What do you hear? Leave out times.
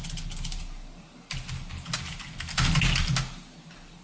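Computer keyboard typing in short, scattered bursts of clicks.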